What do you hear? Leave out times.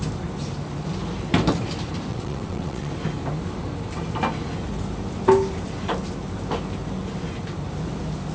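Boat machinery and net-hauling rollers running with a steady low drone, with scattered knocks and clanks as a lobster net is hauled aboard.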